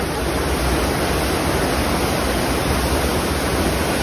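Steady, unbroken rush of water streaming up the incline of a FlowRider sheet-wave surf machine.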